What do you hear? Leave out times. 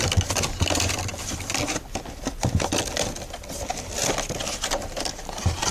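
Clear plastic packaging and paper being handled and torn open by hand: irregular clicking, crackling and crinkling, in bunches of sharp ticks with rustling between.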